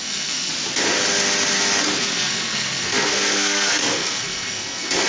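1996 Baykal spot welding machine buzzing in three abrupt bursts of about a second each, about a second, three seconds and five seconds in, as current passes through angle iron clamped between its electrodes. Each burst is a harsh, humming buzz with a hiss, starting and stopping sharply.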